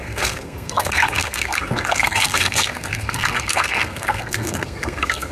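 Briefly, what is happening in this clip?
Hands washing cabbage and lettuce leaves in a steel basin of water.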